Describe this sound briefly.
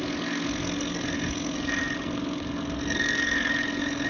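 Scroll saw running with its blade going up and down through a small wooden block.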